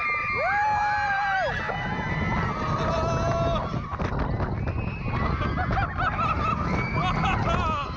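Roller coaster riders screaming and shrieking with long held and swooping cries as the train runs at speed, over the low rumble of the coaster train and wind on the microphone.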